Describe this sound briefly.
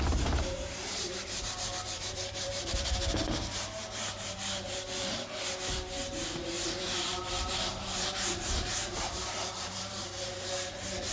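A whiteboard being wiped clean with a handheld eraser.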